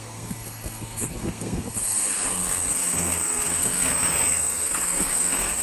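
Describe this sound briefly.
Small 12-volt DC motor of a homemade key-cutting machine running while its cutter wheel cuts a duplicate key.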